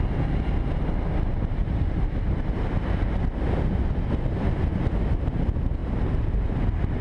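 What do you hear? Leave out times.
Cruiser motorcycle engine running at road speed, heard together with wind rushing over the bike-mounted camera's microphone.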